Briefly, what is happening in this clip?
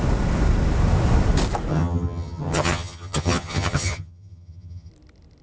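FPV quadcopter's motors and propellers running loud, their whine falling in pitch.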